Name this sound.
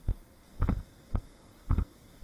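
footsteps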